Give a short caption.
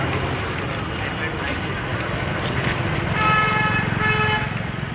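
Street traffic and crowd noise.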